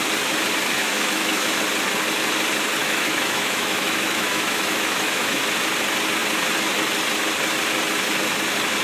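John Deere farm tractor's engine idling steadily, an even hum that does not change.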